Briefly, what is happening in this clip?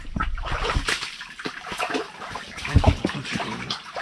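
A cutthroat trout flopping and slapping on wet ice beside an ice-fishing hole, with water splashing.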